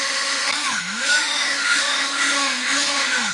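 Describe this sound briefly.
A Dremel Stylo rotary craft tool whines as it drills into the eye socket of a masking-tape sculpture.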